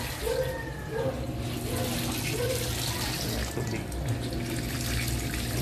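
Rinse water pouring out of the drain hose of a Panasonic NA-V10FX1 front-loading washing machine as it drains, over a steady low hum.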